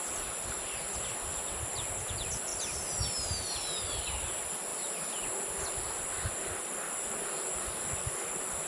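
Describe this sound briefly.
A steady, high-pitched evening insect chorus of crickets and other insects, with scattered short bird chirps.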